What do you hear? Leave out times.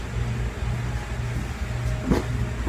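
Steady low hum of a small room's background noise.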